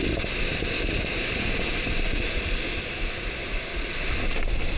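Wind rumbling on the camera microphone over the wash of sea surf on rocks, a steady rushing hiss that swells louder about four seconds in, with a brief click as it swells.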